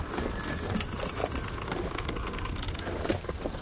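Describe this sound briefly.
Sound-design soundtrack of a projection-mapping light show: a steady rushing noise with many scattered crackles and clicks and faint held tones.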